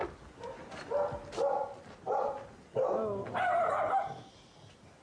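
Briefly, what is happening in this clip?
Footsteps on gravel.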